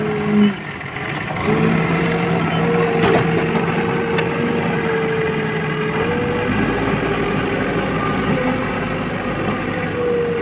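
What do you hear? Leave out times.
Backhoe loader's diesel engine working under load, revving up and dropping back again and again as it scoops dirt and dumps it into a trolley.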